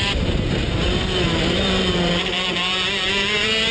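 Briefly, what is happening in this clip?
A KZ2 shifter kart's 125cc two-stroke engine is heard up close at racing speed. Its pitch rises under acceleration and drops back again and again through the corners of the lap.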